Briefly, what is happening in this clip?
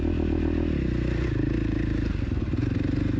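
Yamaha Banshee 350 ATV's two-stroke twin engine running continuously under load on a trail, its note rising and falling as the throttle is opened and eased off.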